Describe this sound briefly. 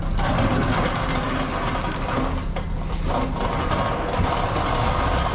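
A heavy truck engine running steadily, with occasional knocks and rattles over it.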